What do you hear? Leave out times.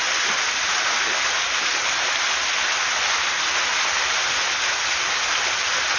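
Steady rushing of a small waterfall pouring into a pond, an even hiss without changes.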